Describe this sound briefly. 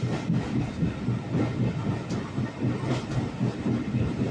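Steam-hauled passenger train running at speed behind Southern Railway U class locomotive 31806, heard from inside a carriage: a steady rumble with wheels clicking over the rail joints.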